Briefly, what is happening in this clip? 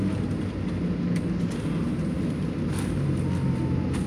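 Boeing 737-700 rolling out on the runway after landing, heard from inside the cabin: a loud, steady low rumble of engines, wheels and airflow as the jet slows with its ground spoilers raised, with scattered small cabin rattles and knocks.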